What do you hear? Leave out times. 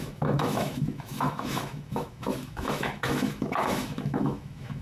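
Hands tossing and rubbing oiled carrot chunks and small potatoes in a metal baking tray: irregular soft knocks and rubbing as the vegetables roll and bump against the tin.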